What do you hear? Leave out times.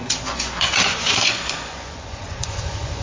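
Scattered small clicks and ticks of hand tools on a OnePlus 3T's broken screen as it is separated and removed from the phone. The clicks come irregularly.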